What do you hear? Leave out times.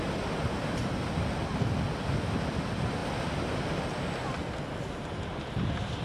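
Griffon 12000TD hovercraft running on its cushion on the pad: a steady, loud noise of its lift fans and propellers over a low rumble.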